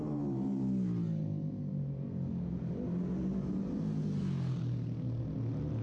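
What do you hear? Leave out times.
Racing motorcycles accelerating hard past one after another, each engine climbing in pitch and dropping back at every upshift.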